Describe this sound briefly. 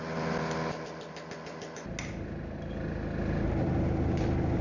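Cordless impact wrench hammering in short bursts on the mounting bolts of a motor grader's steering cylinder.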